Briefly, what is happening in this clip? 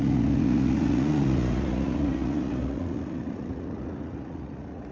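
Diesel bus engine running and accelerating.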